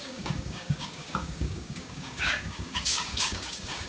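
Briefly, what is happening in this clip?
Small puppy panting as it hops down carpeted stairs, with soft, irregular thumps.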